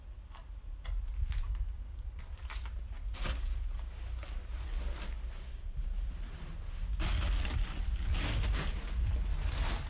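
Footsteps crunching over grit and debris on a concrete floor, with rustling of plastic and cloth; a few faint scattered clicks at first, then louder crunching and rustling from about seven seconds in.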